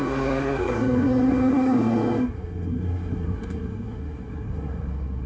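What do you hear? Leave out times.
2001 Ford Lightning's supercharged 5.4-litre V8 at full throttle, heard from inside the cab.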